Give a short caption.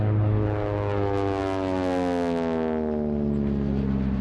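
Gee Bee R-2 replica racing plane's radial engine and propeller passing by under power.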